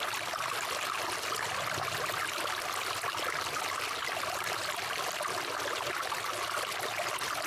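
Shallow stream water flowing and babbling steadily over plants and stones, with many small plinks and gurgles.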